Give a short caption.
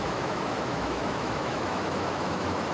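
Steady rush of running water, holding an even level throughout with no splashes or other events standing out.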